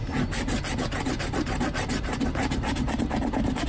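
A coin scraping the coating off a scratch-off lottery ticket, in rapid back-and-forth strokes.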